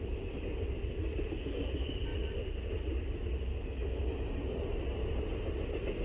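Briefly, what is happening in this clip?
Indian Railways passenger train passing close by behind a WAP-7 electric locomotive: a steady, loud rumble and rail noise from the coaches rolling past, with some wheel clatter.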